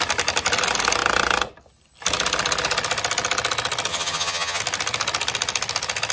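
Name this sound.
impact driver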